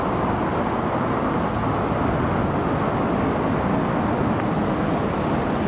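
Steady city street ambience: an even, constant hum of traffic and urban background noise.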